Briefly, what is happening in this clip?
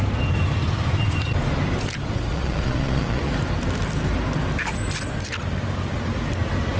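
Street traffic: a steady low engine rumble from vehicles.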